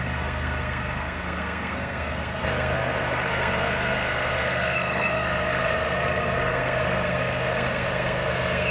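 Diesel engine of a heavy-haul tractor unit running steadily as it pulls a long low-loader trailer slowly past, with a steady low hum and a mix of higher whining tones; the sound gets louder about two and a half seconds in.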